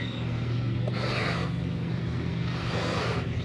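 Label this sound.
balloon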